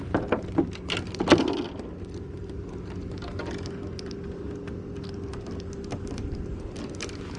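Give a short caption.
Steady low motor hum throughout, with scattered clicks and taps on top.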